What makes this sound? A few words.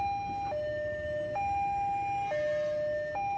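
level-crossing alarm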